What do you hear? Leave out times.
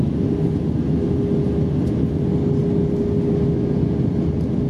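Airbus A320-232 cabin noise in flight: a steady rush of airflow and the IAE V2500 engines, with a constant hum running through it and no change in level.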